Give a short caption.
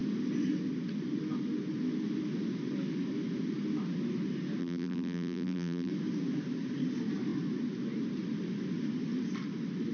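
Steady low rumble of room noise in a large chamber, with no distinct events.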